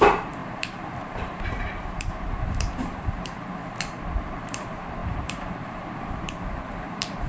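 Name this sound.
clicks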